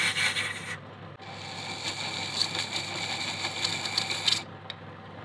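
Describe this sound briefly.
A handheld rotary sanding disc grinds steadily against a brass handle spinning in a lathe.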